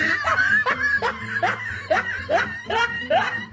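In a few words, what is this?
laughter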